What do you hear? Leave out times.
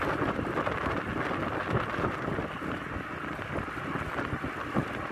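Steady wind rushing over the microphone of a camera carried on a moving bicycle.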